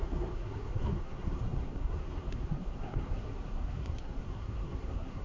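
Car driving on a rain-wet road, heard inside the cabin: a steady low rumble of engine and tyre noise, with a few faint ticks.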